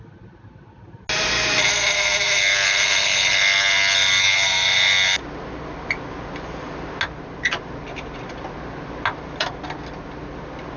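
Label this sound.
rotary tool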